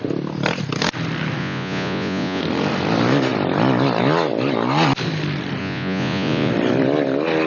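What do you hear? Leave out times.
Racing quad bikes' engines revving hard as they accelerate along a dirt track, the pitch rising and falling with throttle and gear changes.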